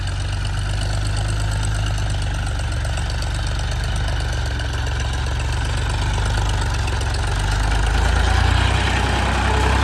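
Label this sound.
tractor engine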